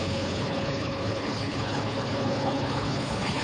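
Steady mechanical hum of machinery running, with a low drone and a faint steady higher tone.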